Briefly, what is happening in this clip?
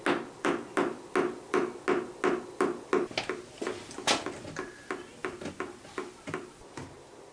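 Felt-tip marker working on a paper pad: scratching and paper rustling.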